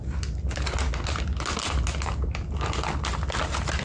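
Plastic snack bag crinkling and rustling in the hands as it is picked up and handled, a run of irregular sharp crackles.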